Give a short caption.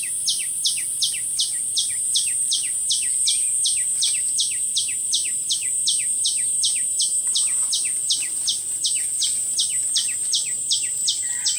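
Forest insect chorus.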